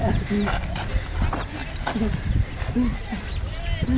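Short, indistinct voice sounds in scattered brief bits, over a steady low rumble.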